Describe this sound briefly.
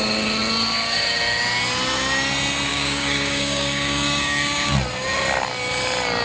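Nitro radio-controlled helicopter in flight: the engine and rotor whine with several tones that shift and waver in pitch as it manoeuvres.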